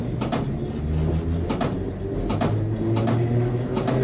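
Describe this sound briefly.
Historic Berlin S-Bahn electric train.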